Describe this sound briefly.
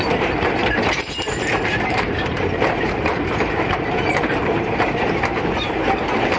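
A long train of loaded sugarcane wagons rolling past close by on 762 mm narrow-gauge track, with a steady clatter of steel wheels and running gear and many small knocks.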